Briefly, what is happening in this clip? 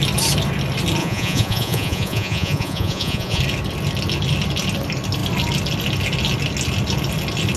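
Steady running water with fine splashing, over a low hum.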